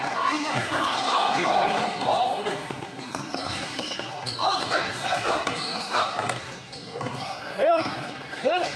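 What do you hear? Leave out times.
Basketball bouncing on the court as it is dribbled, amid players' and spectators' voices and shouts echoing in a large gym.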